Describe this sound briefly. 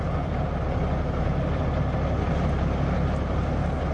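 Cummins NTC 14-litre six-cylinder turbo diesel of a Freightliner dump truck running steadily while the steel dump bed lowers.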